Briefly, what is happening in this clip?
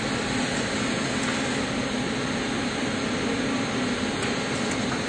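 CNC lathe grooving a steel shaft with a carbide grooving insert under coolant: a steady machine hiss and hum with a few faint steady tones and occasional light ticks.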